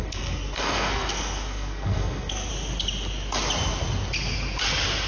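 Badminton rackets hitting a shuttlecock back and forth in a doubles rally: a string of sharp hits, roughly one a second.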